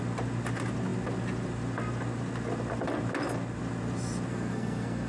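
Light clicks and clinks of small flaring-tool parts being handled in a plastic tool case, with a louder cluster about three seconds in, over a steady low hum.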